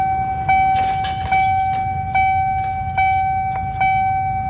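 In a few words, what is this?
crossing bell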